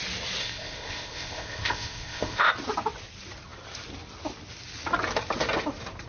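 Domestic hens clucking as they crowd a feeding trough for scraps, in short scattered calls, with one louder cluck about two seconds in and a flurry of clucks near the end.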